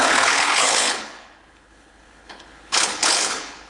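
Cordless power tool running bolts into a car's radiator support in two short bursts: about a second at the start and a shorter one about three seconds in.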